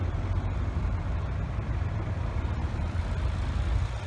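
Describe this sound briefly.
Engines of a line of vintage tractors running as they drive slowly past one after another.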